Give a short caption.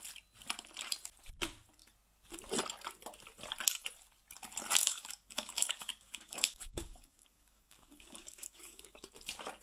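White slime squelching and crackling as hands knead, fold and stretch it, its trapped air pockets giving off a dense run of sticky clicks.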